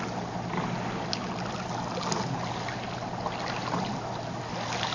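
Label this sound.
rowboat oars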